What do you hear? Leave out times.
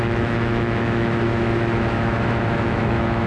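Ultralight aircraft engine and propeller running steadily in level flight, heard from on board as a constant drone with a stack of even tones.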